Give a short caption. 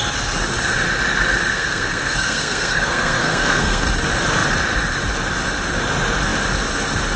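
Small motorboat under way: the outboard motor running with a steady hiss of wind and water spray.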